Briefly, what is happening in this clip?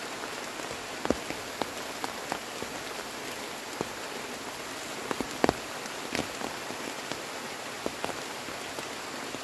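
Steady rain falling, a continuous hiss with many irregular sharp drips and taps scattered through it.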